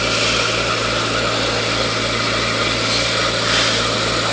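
Oxygen concentrator and ozone generator running with a steady low hum and a faint regular pulsing underneath, with the fizz of gas bubbling through a stone in a glass of water.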